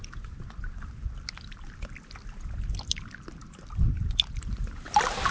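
Shallow lake water trickling and lapping in small ticks around a largemouth bass held by the lip under the surface, then a loud splash near the end.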